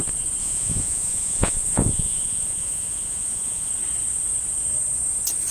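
Steady high-pitched chirring of insects such as crickets, with four dull knocks in the first two seconds and a short click near the end.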